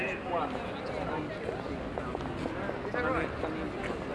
A memorial for a trader who was killed at his stall in Brixton market
from: Seven City Soundscapes